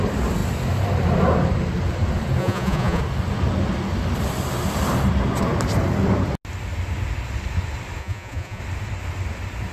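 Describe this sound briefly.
Twin-engine jet airliner passing overhead: a steady low engine rumble mixed with wind on the microphone.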